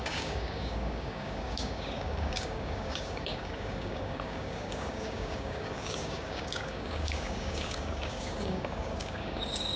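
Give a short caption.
A person chewing food close to the microphone, with soft mouth sounds and scattered small clicks, over a steady low hum.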